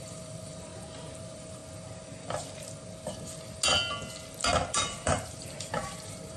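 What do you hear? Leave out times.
Wooden chopsticks stirring and tossing instant noodles in a stainless steel pan, clicking and knocking against the metal, the loudest taps ringing briefly.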